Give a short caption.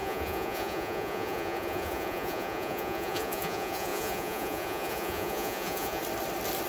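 Steady hum of a countertop electric burner's cooling fan, with a few light clicks of a spatula and turner against a nonstick pan as an omelet is rolled.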